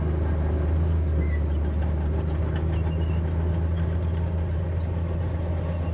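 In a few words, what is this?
bulldozer engine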